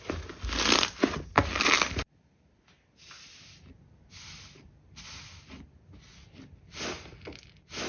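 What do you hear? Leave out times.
Hands squeezing, pressing and pulling slime close to the microphone, making irregular bursts of sticky, crackly noise.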